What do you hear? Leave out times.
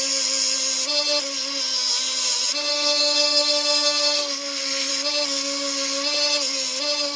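Belt grinder running with a steady motor whine and a high grinding hiss as a small steel handguard piece is pressed against the belt.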